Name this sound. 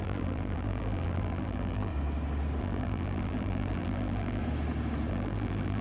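diesel engine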